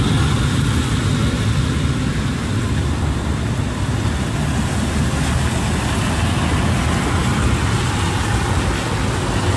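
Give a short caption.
City street traffic on a wet road: cars and motorbikes passing, their tyres hissing on the wet asphalt.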